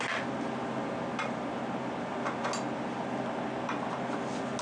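A handful of sharp, scattered metal clicks and clinks of hand tools against a small Briggs & Stratton engine and the bench, the loudest just after the start, over a steady low hum.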